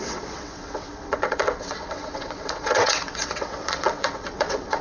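Hands working wires loose inside a plastic food-dehydrator base: a scatter of small plastic clicks and taps, the sharpest about three seconds in.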